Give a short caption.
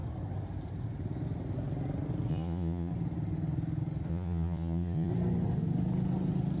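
Street traffic.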